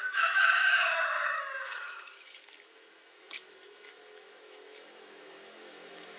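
A rooster crows once, a call lasting about two seconds. A single light knock follows midway, and a faint engine hum builds toward the end.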